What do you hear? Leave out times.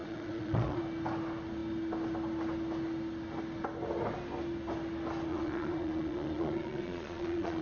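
Workshop machinery running with a steady, slightly wavering whine, mixed with scattered knocks and taps of hand work in the shop.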